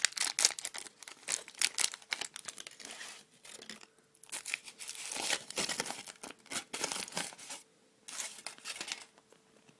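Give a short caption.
Crinkling and tearing of packaging being handled and pulled open by hands, in irregular crackly bursts with short pauses between them.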